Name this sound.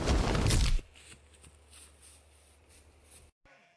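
goat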